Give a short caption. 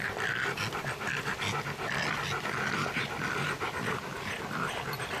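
Dog panting, with a few scattered knocks.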